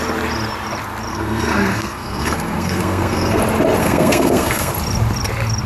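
Ford pickup's engine working as the truck climbs a steep dirt trail, with a louder rough burst about three to four seconds in. Insects chirp steadily, about three chirps a second.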